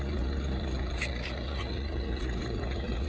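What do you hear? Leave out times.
Car engine running at idle, a steady low rumble, with a few faint ticks.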